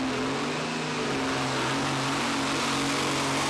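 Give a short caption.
Diesel pulling tractor's engine running hard at high revs while dragging the weight sled, its pitch wavering.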